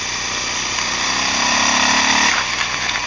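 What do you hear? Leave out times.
Yamaha XT660X single-cylinder supermoto with a Mivv exhaust, running at an easy cruise and heard thin and quiet from a handlebar-mounted camera, mixed with wind rush.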